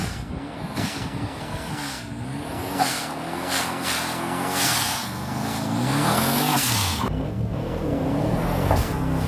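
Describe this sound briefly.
Twin-turbocharged Ford 5.8 V8 pickup under hard acceleration, revs rising and falling, with many short hissing bursts and brief rising whistles.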